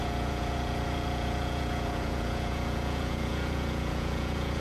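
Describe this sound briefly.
A motor runs steadily with an even hum as milk is pumped through a hose into the calves' trough.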